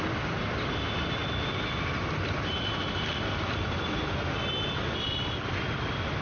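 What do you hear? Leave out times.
Steady rumble of road traffic.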